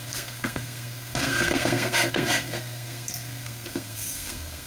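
Dell Optiplex 390 desktop running, with a steady low hum from its rear exhaust fan after the fan's sleeve bearing has been lubricated. A few faint clicks and a short scratchy rustle come about one and a half seconds in, and the hum drops away about four seconds in.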